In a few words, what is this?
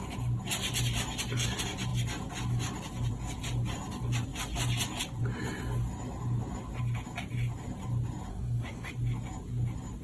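paintbrush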